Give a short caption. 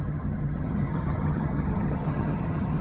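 Car cabin noise while driving: a steady rumble of engine and tyres on the road.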